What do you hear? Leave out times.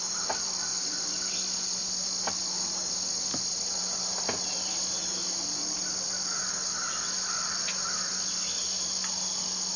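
Steady, high-pitched chorus of insects, unbroken throughout.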